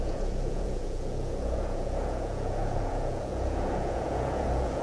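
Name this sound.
rumble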